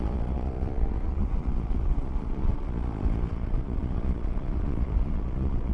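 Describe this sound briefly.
Steady wind rush over a helmet-mounted microphone on a motorcycle at road speed, with the KTM Super Adventure S engine faintly underneath.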